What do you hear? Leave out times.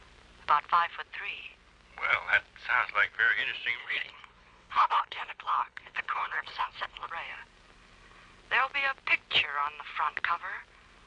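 A conversation heard over a tapped telephone line: thin, telephone-quality voices in turns, with a steady low hum beneath them.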